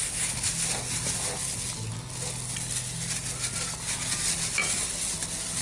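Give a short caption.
Gloved hands squelching and rubbing an oily marinade into fish in a glass bowl, a steady wet squishing with small scrapes.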